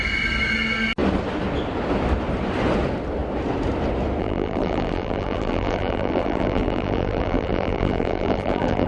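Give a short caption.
New York City subway train arriving at a station platform.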